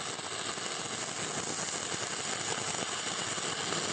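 Shielded metal arc (stick) welding arc burning a 6013 electrode on a horizontal weld: a steady, continuous crackling sizzle.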